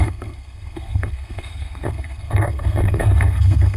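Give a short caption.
Uneven low rumble of wind and handling on a GoPro mounted on a paintball marker, swelling and fading.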